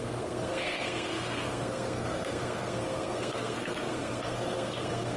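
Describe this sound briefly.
A person quietly chewing a mouthful of seafood gumbo with rice, making small scattered mouth clicks.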